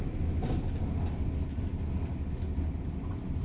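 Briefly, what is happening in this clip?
CAF-built Tung Chung Line electric train running, heard from inside the passenger car as a steady low rumble.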